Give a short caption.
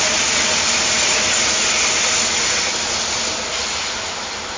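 Electric double-deck passenger train passing on the rails.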